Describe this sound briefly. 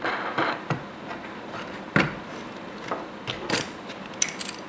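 Metal parts of a paracord jig being handled and assembled: irregular clicks, clacks and small rattles as the metal towers are fitted and slid onto the ruled aluminium bar.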